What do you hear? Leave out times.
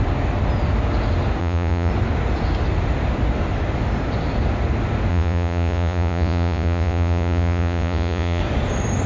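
Steady low rumble of outdoor background noise, unbroken and without distinct events.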